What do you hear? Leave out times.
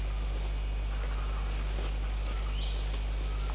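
Tropical forest insects droning steadily on one high note.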